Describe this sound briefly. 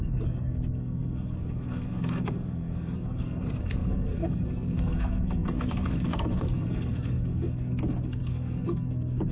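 A steady low mechanical hum, with scattered short knocks and splashes from a large gaffed African pompano in the water against the side of a plastic fishing kayak.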